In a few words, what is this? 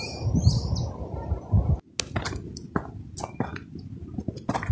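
bird and footsteps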